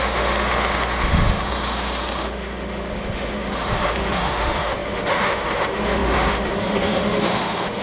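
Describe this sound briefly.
Bench grinder running, with a tool-steel form tool pressed to the wheel in short passes to grind relief behind its cutting edge.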